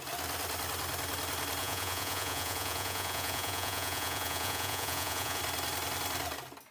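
Sewing machine running steadily at speed, sewing a three-step zigzag stitch over elastic, then stopping after about seven seconds.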